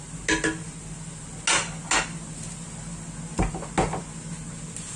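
A spoon knocking against a stainless steel cooking pot while rice is stirred, six sharp clinks in three pairs, over a steady low hum.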